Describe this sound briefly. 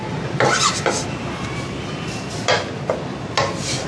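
Wooden spatula scraping and knocking against a nonstick wok and a plate as fried rice is scooped out.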